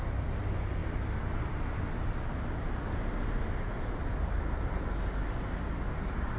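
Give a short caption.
Steady city background noise dominated by a low rumble of road traffic, with no sudden sounds.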